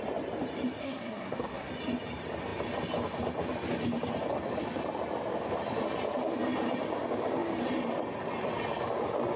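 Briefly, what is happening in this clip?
WDP4D diesel locomotive running with a steady low engine hum as it approaches.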